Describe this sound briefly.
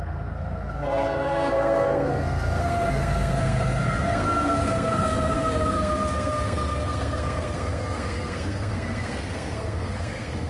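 CSX freight train's air horn, led by a GE ES44AH locomotive.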